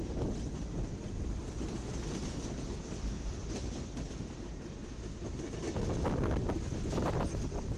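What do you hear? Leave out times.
Freight train rolling past close by.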